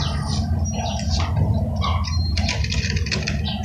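Small birds chirping and twittering in quick, repeated short calls, over a steady low rumble.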